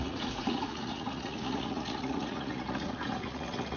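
Juice pouring in a steady stream from a plastic bowl of fire-roasted tomatoes into a kitchen sink, draining the excess liquid off the tomatoes.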